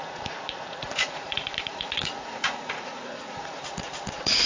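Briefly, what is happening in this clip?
Small clicks and taps as the valve cover comes off a BMW R80 boxer-twin cylinder head.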